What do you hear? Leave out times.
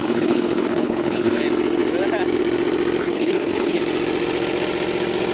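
A vehicle engine idling steadily at an even pitch.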